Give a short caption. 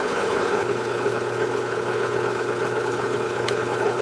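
Electric polishing motor spinning a cloth buffing wheel on a tapered spindle, running with a steady hum while a steel watch case and bracelet are buffed against it. The sound changes abruptly a few times.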